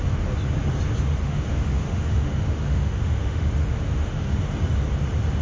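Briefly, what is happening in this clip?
Steady loud rumble of airflow and engine noise inside an Airbus A320 flight deck, with a few faint steady high tones over it.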